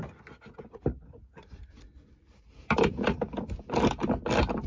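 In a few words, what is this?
ratchet wrench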